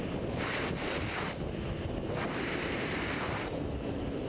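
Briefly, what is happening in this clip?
Honda CBR1000RR Fireblade's inline-four engine pulling hard.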